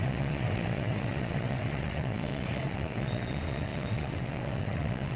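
Steady low rumble of outdoor city background noise, mostly distant road traffic, with no distinct events.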